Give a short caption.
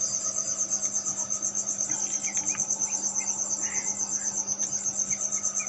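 A cricket trilling in a fast, even pulse, over a low steady hum.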